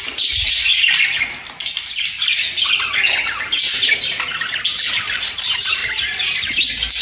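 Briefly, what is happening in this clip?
A flock of budgerigars chattering and warbling, with many overlapping chirps and squawks and no break.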